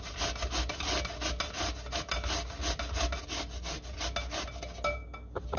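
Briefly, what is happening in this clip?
Zucchini being grated down the coarse side of a stainless steel box grater.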